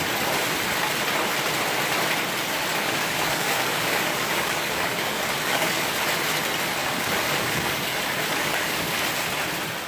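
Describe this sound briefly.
Heavy rain mixed with hail pelting down on the pavement and vehicles in a severe storm, a loud, dense, steady hiss.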